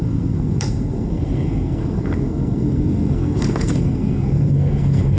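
Plastic card-sleeve pages in a ring binder being handled and turned, giving a few short sharp crackles and taps over a steady low hum.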